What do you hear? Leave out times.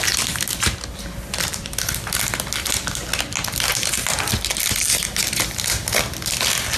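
Foil Pokémon TCG booster pack wrapper crinkling irregularly as it is handled and torn open.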